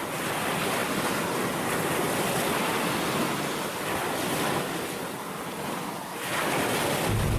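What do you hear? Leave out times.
Sea waves washing ashore in slow swells, with wind on the microphone.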